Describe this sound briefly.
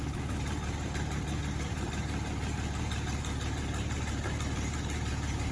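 Panther Ausf A tank's Maybach V12 petrol engine idling steadily, a deep, even running note with no revving.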